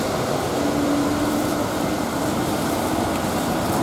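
Steady low background rumble of distant motor noise, with a faint held hum that wavers in pitch.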